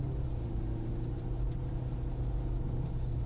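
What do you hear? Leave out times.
Car driving at highway speed, heard from inside the cabin: steady road and tyre noise on a rain-wet road.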